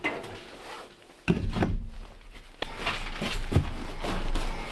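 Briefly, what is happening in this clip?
Sheet-metal clanking and scraping as an oil-barrel woodstove and its stovepipe are handled and taken apart.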